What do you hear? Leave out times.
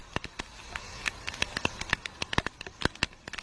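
Rapid, irregular sharp clicks and crackles over a steady rush of wind and road noise from a moving motorcycle on a wet road.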